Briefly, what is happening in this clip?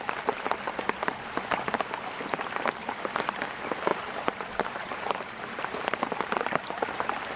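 Steady rain falling: a dense, even patter of countless small drops.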